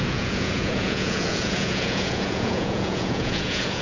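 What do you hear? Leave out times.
Heavy-duty pickup truck's engine held at high revs in four-wheel drive, its tyres spinning and churning through mud as it does donuts. A loud, steady rush with a low engine hum underneath.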